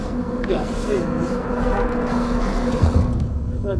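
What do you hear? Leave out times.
Vehicles crossing the highway bridge overhead.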